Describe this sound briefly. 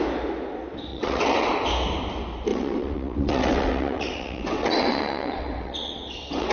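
Squash rally.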